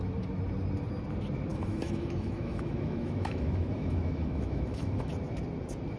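Tennis balls struck by rackets: sharp pops of groundstrokes in a rally, the loudest about halfway through, others just after the start and near the end, with fainter hits from farther off. A steady low rumble of road traffic lies underneath.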